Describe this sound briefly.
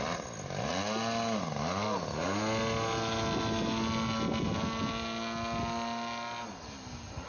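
The engine and propeller of a radio-controlled EDGE 540 aerobatic model plane. The throttle is pumped down and up several times.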